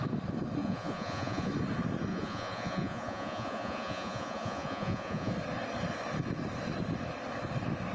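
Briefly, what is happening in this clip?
Case International Axial-Flow 1660 combine harvester working through barley, its engine and threshing machinery running with a steady drone and a faint whine.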